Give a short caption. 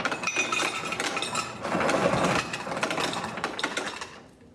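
Refrigerator door dispenser filling a water bottle.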